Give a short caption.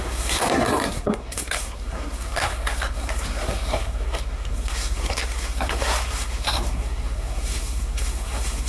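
Plastic laundry-detergent bottles and their caps clicking and knocking against a top-loading washing machine as detergent is poured in.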